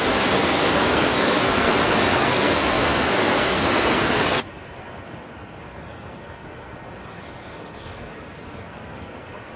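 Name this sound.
noise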